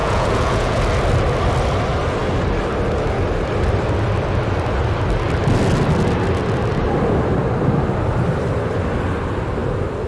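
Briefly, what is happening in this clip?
Loud, continuous storm-like noise, rumbling and hissing, with several swells, played as the sounds of Jupiter's stormy atmosphere.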